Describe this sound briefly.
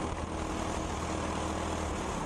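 200cc go-kart engine running continuously under throttle, heard from the driver's seat, its pitch rising and falling through the corners over a steady rush of wind and road noise.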